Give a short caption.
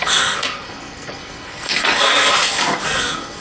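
Paper envelope rustling as it is opened and the card pulled out, in two short spells with a few soft taps.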